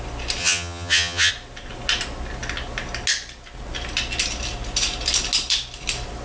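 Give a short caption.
Plastic Transformers One-Step Drift figure flipped open and shut like a butterfly knife.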